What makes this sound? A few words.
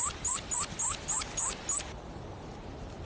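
small mammal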